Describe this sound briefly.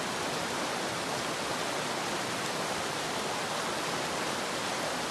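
Steady rushing of a mountain stream, an even hiss of flowing water.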